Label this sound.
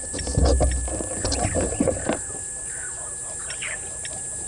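monkey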